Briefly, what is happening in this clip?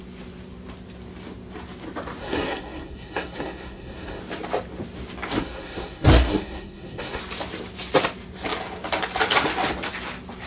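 Rustling and clatter of items being taken out of a fabric travel bag.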